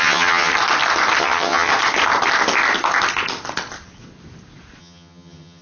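Audience applauding. The clapping dies away about three and a half seconds in.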